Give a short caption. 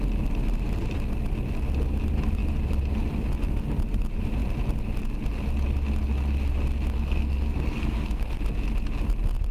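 Steady road noise inside a car driving through heavy rain: tyres on the wet road and rain on the car.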